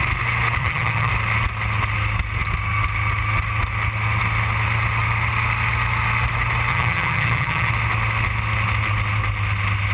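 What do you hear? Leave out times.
Yamaha R1 inline-four engine heard on board under way.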